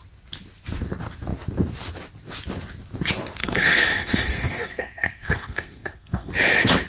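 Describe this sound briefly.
Dog vocalizing in rough play.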